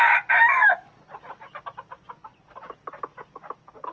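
An ayam brugo rooster, a red junglefowl × domestic chicken cross, ends a loud crow in the first second. A run of short, rapid clucks follows.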